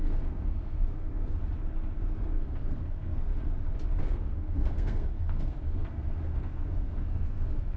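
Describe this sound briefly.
UTTZ-6241.01 (MAZ-203T) trolleybus driving, heard from the driver's cab: a steady low rumble of the body and tyres with a faint steady hum above it. Short knocks and rattles come now and then.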